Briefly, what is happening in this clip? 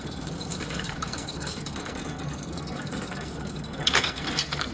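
Jäger KMM wire crimping machine running steadily.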